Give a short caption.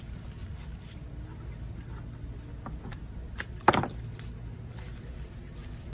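Florist's hand pruners and leatherleaf fern stems being handled against a glass vase and wooden work table.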